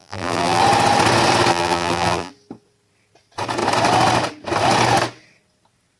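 Electric sewing machine stitching fabric in three runs: one of about two seconds, then two short runs in quick succession near the end, each starting and stopping abruptly, the motor's pitch rising and easing off within each run.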